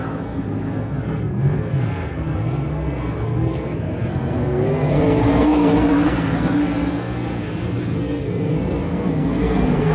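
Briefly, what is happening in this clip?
Dirt-track race car engine at full throttle on a timed qualifying lap.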